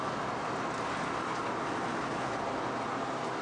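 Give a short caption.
Car engine and tyre and road noise heard from inside the cabin while lapping a circuit.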